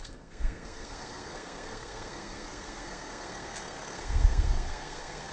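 A vehicle engine idling steadily, with a brief low rumble about four seconds in.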